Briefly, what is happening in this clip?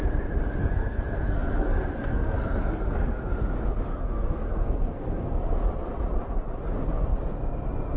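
Motorcycle under way at a steady cruising speed: engine running under a continuous low rumble of wind and road noise.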